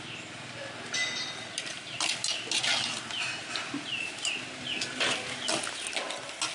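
Scattered sharp clicks and knocks at an irregular pace, with faint short chirps of birds in the background.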